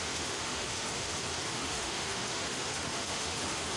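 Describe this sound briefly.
Steady rain falling on trees and a wet deck, with two low rumbles of thunder.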